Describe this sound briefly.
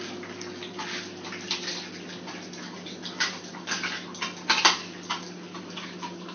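German Shepherd chewing and tearing at a piece of raw meat.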